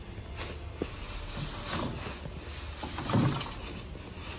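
Pitchfork tines raking and scraping through dry pine straw. The straw rustles in repeated forkfuls, with the loudest scrape about three and a half seconds in.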